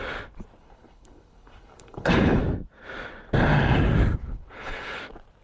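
A person straining with three short, heavy, breathy grunts, the first about one and a half seconds in and the others close after it, while forcing a bent motorcycle shift lever back into place by hand.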